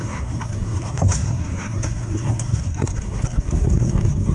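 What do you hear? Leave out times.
Paddle strokes from a double-bladed paddle splashing into the sea beside a racing surfski, with water washing along the hull and wind buffeting the microphone.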